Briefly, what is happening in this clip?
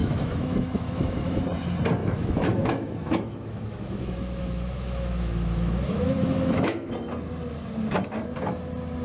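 Excavator's Cummins six-cylinder turbo diesel running, with a whining tone that steps up and down in pitch as the load changes. Scattered clanks and knocks sound throughout.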